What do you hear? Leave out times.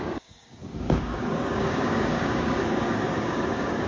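Homemade jet engine (butane-canister combustion chamber on a tailpipe, fed compressed air and butane) running with a steady rushing burn.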